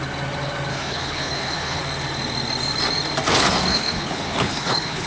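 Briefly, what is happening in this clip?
Natural-gas automated side-loader garbage truck at work: engine running, hydraulic arm whining as it lifts and tips wheelie bins, with clattering and thuds as the bins empty into the hopper. The sound changes abruptly several times.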